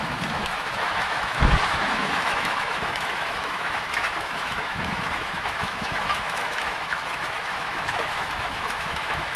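Heavy rain falling steadily, an even hiss. A single low thump about one and a half seconds in.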